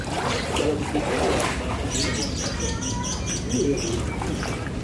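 Small birds chirping in a quick run of short, high notes, over faint distant voices and steady outdoor background noise.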